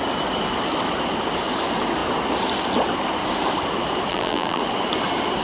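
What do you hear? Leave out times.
Shallow river running over a stony riffle: a steady, even rush of flowing water.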